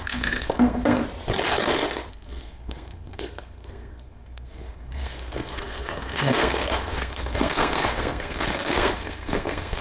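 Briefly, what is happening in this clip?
Brown kraft-paper mailer being slit with a box cutter and torn open by hand.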